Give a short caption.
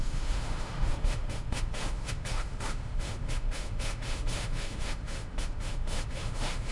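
Paintbrush rubbing acrylic paint onto canvas in many quick back-and-forth strokes.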